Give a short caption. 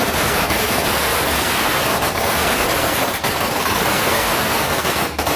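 Conde 'sawa' firecracker belt of 2,000 small crackers going off in a dense, unbroken rapid crackle at a steady level.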